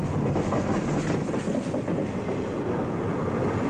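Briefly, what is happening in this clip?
Freight train cars rolling directly over the camera, heard from between the rails: a steady rumble of steel wheels on rail, with clattering as the wheels pass over joints.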